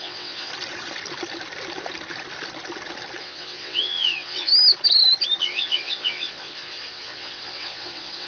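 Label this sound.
bird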